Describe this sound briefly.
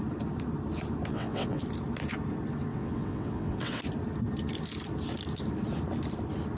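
Paper and clear sticker sheets being handled, peeled and pressed down by hand: scattered crinkles, rustles and light taps with sharper crackles now and then, over a steady low background hum.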